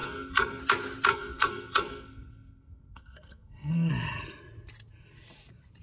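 Claw hammer tapping at a seized, rounded-off oil drain plug on a garden tractor's oil pan to break it loose: six sharp metallic strikes, about three a second, each with a short ring, stopping about two seconds in. A short sigh follows near the middle.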